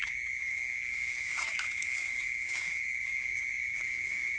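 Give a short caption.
A steady, high-pitched night chorus of calling animals, with scattered small splashes and clicks from hands feeling through shallow muddy water.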